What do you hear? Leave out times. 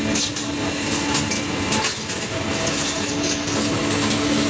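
Copper-aluminium radiator recycling machine running: steady machine noise with a low hum and a frequent light rattle of crushed metal pieces.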